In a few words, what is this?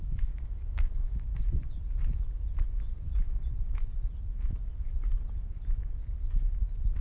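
footsteps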